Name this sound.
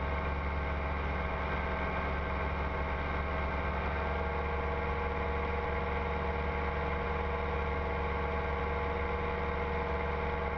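aircraft engine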